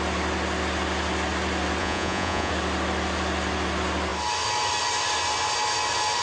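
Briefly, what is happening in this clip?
Steady jet aircraft engine noise.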